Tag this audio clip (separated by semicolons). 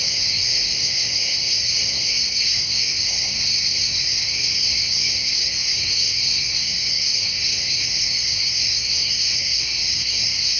summer; urban; cricket; Heavy; rural; chirping; nature